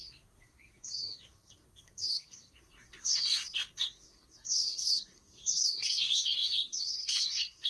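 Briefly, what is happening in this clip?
Small songbirds chirping and twittering without pause, many short high notes overlapping.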